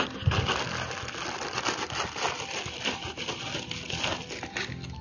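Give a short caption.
Irregular crinkling and rustling with many small clicks, the sound of something being handled.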